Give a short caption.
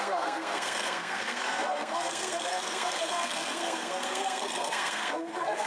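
Several banger racing cars' engines running and revving together, many overlapping engine notes rising and falling, with a few sharp knocks and crowd voices mixed in.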